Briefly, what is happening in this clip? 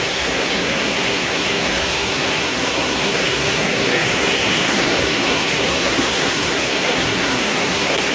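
Pressure washer lance spraying a high-pressure jet of water onto a tractor's bodywork and wheels: a steady, loud hiss.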